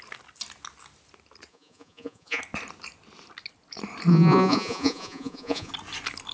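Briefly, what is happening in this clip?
Close-miked chewing: soft, scattered wet clicks of a mouth working on food.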